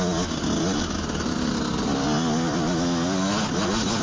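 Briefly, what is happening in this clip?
Enduro motorcycle engine heard close up from the rider's helmet, its pitch rising and falling over and over as the throttle is opened and eased.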